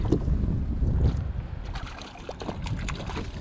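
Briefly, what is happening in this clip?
Water sloshing around a kayak with scattered knocks and clicks from handling on board, and wind rumbling on the microphone.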